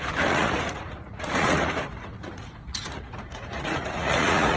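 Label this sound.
plastic tarp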